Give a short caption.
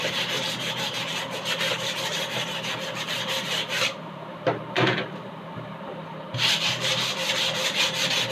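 Sandpaper rubbed back and forth along the edges of PVC fan blades, smoothing the rough cut edges.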